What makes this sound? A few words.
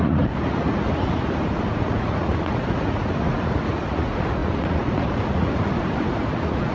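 fireworks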